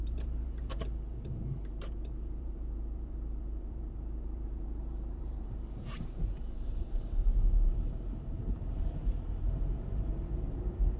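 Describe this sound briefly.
A car driving on wet, part-snowy roads.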